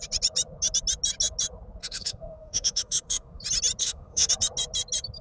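Great tit nestlings begging: rapid, high-pitched chirps repeated several times half a second in bursts with short gaps, as the parent bird arrives at the nest to feed them.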